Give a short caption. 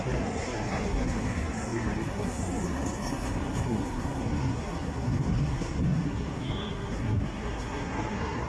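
Busy city street ambience: steady traffic noise from a main avenue.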